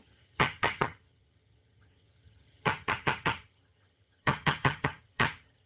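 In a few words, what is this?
knocking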